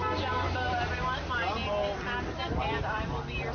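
Safari truck engine running with a steady low hum, under the driver's spoken tour narration.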